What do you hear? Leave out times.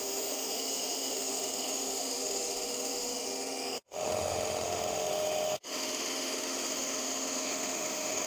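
Compressor nebulizer's small electric motor running with a steady buzzing hum as it turns medicine into mist for the face mask.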